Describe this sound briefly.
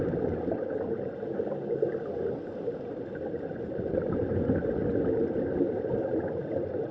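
Muffled underwater rushing recorded through a camera's waterproof housing.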